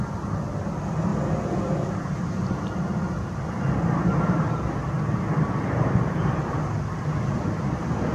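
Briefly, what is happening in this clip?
Jet engines of an Airbus A330 airliner passing low overhead on approach with its gear down.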